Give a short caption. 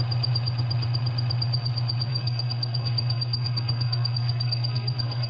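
Smithy CB-1220XL combination lathe-mill running with its chuck spinning, a steady hum, while a facing cut is taken on a piece of metal.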